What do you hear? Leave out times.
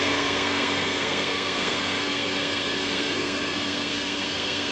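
Electric walk-behind lawn mower running, a steady motor whine with the blade spinning.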